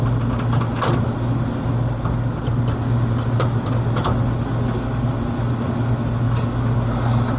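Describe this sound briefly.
A steady low hum under scattered light clicks and taps of hand tools working on an air conditioner's electrical wiring.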